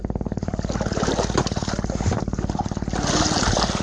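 Fishing boat engine running steadily with rapid, even pulses, with water splashing and churning twice, around one second and three seconds in. The boat's propeller is fouled with rope.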